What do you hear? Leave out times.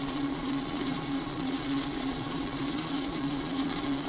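Shielded metal arc (stick) welding with a SunArc electrode: the arc burns with a steady hiss while a bead is run, over a steady low hum.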